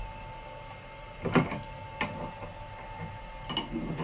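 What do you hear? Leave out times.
Steel spanners clinking and knocking against each other and the CNC spindle's collet nut as it is loosened for a tool change. There are about half a dozen sharp clinks.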